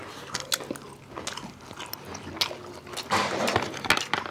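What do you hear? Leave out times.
Several people chewing and biting food at close range, crunching raw vegetables such as bell pepper, with many short sharp clicks throughout.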